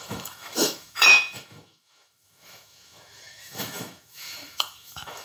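Eating noodles with wooden chopsticks from a ceramic bowl: a few sharp clinks of the chopsticks against the bowl, the loudest about one and a half seconds in, then quieter eating sounds as the noodles are lifted to the mouth.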